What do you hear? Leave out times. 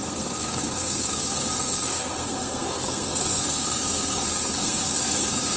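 Gravity-feed airbrush spraying.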